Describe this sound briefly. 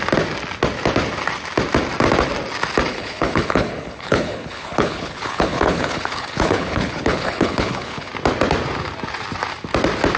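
Consumer fireworks going off.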